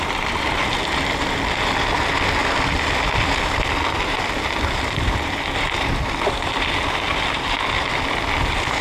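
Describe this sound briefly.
Bicycle rolling along a paved trail, picked up by a handlebar-mounted camera: a steady hiss of tyres and air with small knocks and rattles from the bike over bumps.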